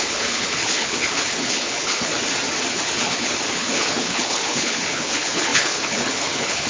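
Steady rain falling, a continuous even hiss, with a few faint ticks scattered through it.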